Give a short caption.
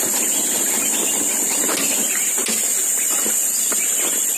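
A steady, high-pitched insect chorus.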